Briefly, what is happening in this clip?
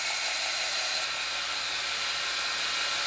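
Belt grinder running a partly worn 120-grit belt while a steel knife blade is ground against its small contact wheel, reprofiling the dull edge. The steady grinding hiss shifts and dips briefly a few times as the blade's pressure and contact change.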